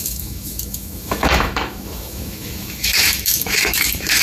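A single knock about one and a half seconds in, then a run of irregular crinkling and rustling as the foil-lined sheet tray is handled.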